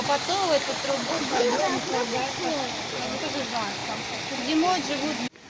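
Background chatter of people talking, over a steady hiss. It cuts off suddenly shortly before the end.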